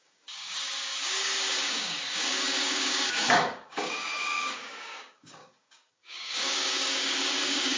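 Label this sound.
drill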